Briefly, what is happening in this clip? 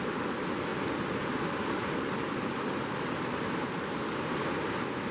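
Steady, loud rushing of a swollen river in flood, its fast current churning through white-water rapids.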